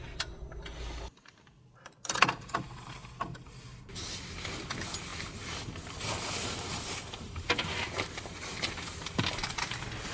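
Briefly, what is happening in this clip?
Scattered small clicks, taps and scrapes with rustling of a nylon jacket as gear is handled on a pegboard and quilted window covers are fitted inside a small van.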